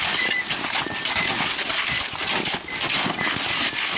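Several shovels chopping into packed snow and scraping and flinging it back: a fast, irregular run of crunching strikes from many diggers working at once.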